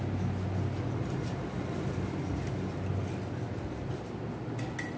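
Small wire whisk mixing custard powder and water in a steel bowl, scraping and ticking lightly against the metal over a steady rushing kitchen hum. Near the end come a few sharp metallic clinks against the bowl.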